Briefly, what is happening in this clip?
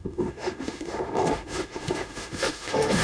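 A cardboard box being pulled open by hand: the lid flaps scrape and rub with irregular rustling and small knocks.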